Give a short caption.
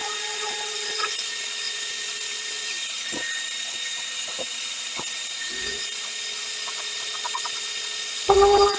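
Random orbital sander on a dust-extraction hose sanding the old finish off a wooden chest.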